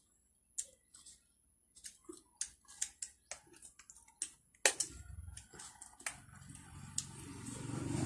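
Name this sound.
eating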